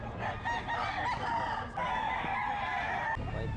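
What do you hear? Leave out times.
Several gamefowl roosters crowing and clucking, their calls overlapping with no break.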